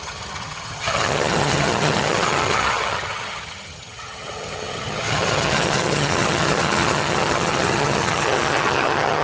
內埤灣, Su'ao Township - sound of the waves
Sound of the waves, At the beach
Zoom H6 MS+ Rode NT4
28 July 2014, 15:20